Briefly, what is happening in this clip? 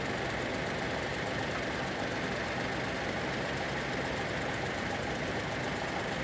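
Chevrolet pickup truck engine idling steadily.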